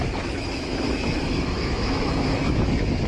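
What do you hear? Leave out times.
Mountain bike riding fast along a dirt and gravel trail: wind rushing over the microphone, mixed with the tyres rumbling on the dirt. It is a steady, loud noise.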